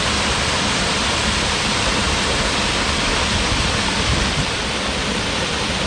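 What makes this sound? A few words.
waterfall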